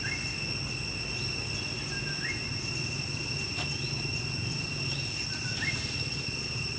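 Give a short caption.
Insects droning in a steady high tone.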